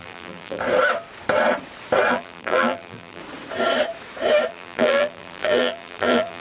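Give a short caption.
Flat hand file rasping across the cut edges of steel box-section pieces held in a vice, deburring them.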